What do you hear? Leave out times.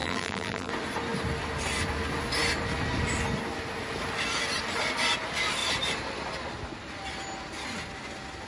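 Crawler bulldozer working: its diesel engine runs steadily and strains louder a couple of times, while the steel tracks clank and squeal.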